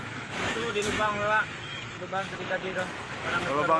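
Truck engine idling with a steady low rumble, under a man's short, broken-up speech.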